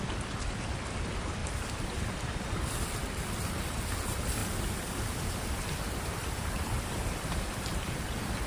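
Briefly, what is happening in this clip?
Water dripping and trickling onto crumpled plastic cling film to imitate rain: a steady rain-like hiss with scattered sharper ticks of single drops.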